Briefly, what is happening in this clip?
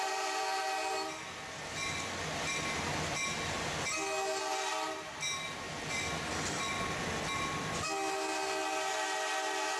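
A locomotive's Nathan K5LA multi-chime air horn sounds the grade-crossing signal: two long blasts, one short and one long. Between the blasts the diesel locomotive runs and rumbles along the rails.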